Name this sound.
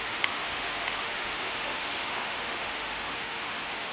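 rain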